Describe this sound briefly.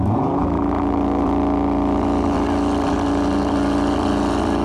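Cars doing burnouts, engines held at high revs with the rear tyres spinning.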